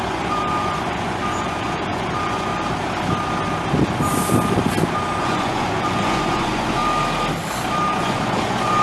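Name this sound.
backup alarm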